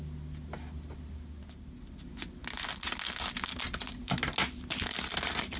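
Crinkly wrapper of a Weiss Schwarz trading card booster pack being handled and torn open, starting about two and a half seconds in with rapid crackling and tearing after a few quiet clicks of cards being set down.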